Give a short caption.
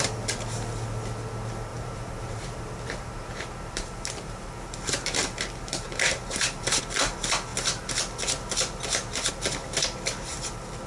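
A tarot deck being shuffled by hand: quick runs of card clicks and flicks.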